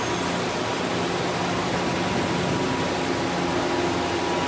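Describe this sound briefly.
Powered-up Doosan Puma TT1800SY CNC lathe humming steadily at idle, with a constant whine.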